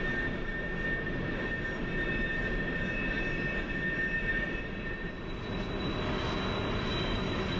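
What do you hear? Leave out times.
Freight train rolling up a grade: diesel locomotives running under load with the steady rumble of empty coal cars on the rails.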